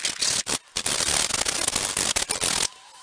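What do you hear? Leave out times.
Bow hacksaw cutting through thin pine slats held in a miter box, in several long spells of rapid strokes. Short knocks and clatter of the boards being handled come before and after the cutting.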